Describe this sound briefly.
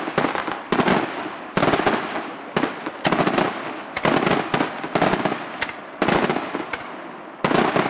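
Aerial fireworks display.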